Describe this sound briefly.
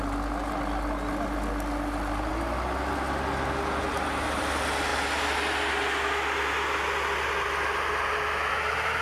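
Diesel engines of M1117 armored security vehicles running.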